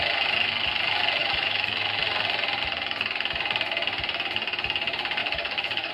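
Prize wheel spinning, its pointer ticking rapidly against the pegs; the ticks slow and become separate over the second half as the wheel loses speed.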